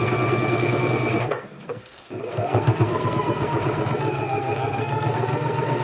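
Electric sewing machine stitching a seam, running steadily, stopping briefly about one and a half seconds in, then starting again and speeding up before running on steadily.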